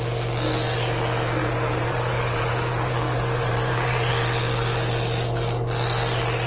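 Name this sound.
electric toothbrush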